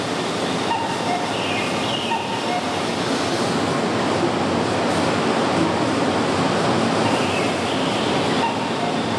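Steady hiss and hum of a stationary Keihan 7200-series electric train standing at the platform, its on-board equipment running.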